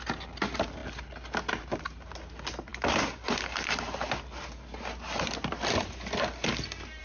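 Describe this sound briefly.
Cardboard toy box and its clear plastic tray being opened and pulled apart by hand: irregular cracking, crinkling and tearing of the packaging.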